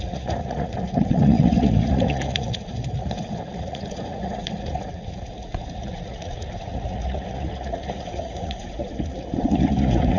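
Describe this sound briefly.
Underwater sound as heard through a diving camera's housing.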